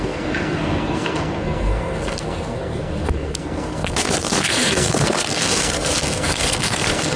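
A few sharp clicks and knocks, then from about halfway through a dense crackling, rustling handling noise that carries on.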